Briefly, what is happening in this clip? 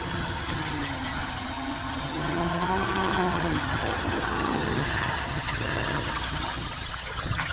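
Brushless electric motor of a Proboat Supersonicwake 48 RC speedboat whining at speed on a baseline run, its pitch rising and falling as the boat runs and turns, over a hiss of water.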